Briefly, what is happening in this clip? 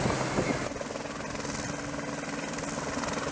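Firefighting helicopter hovering low over a river to fill its underslung water bucket. Its rotor noise is loud and steady, with a steady high whine.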